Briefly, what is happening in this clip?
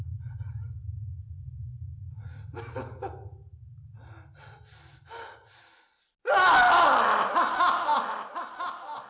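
A man's short breathy chuckles and gasps over a low drone that fades away.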